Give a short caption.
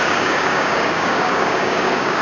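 Steady city road traffic noise, with a city bus running as it draws up to the curb at a bus stop.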